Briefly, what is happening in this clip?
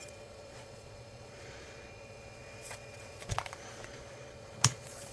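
Scattered light clicks and taps of a screwdriver and small screws on a laptop's plastic case as the screws are taken out.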